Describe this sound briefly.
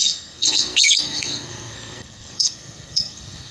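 Fischer's lovebird singing: a long, rapid chattering trill.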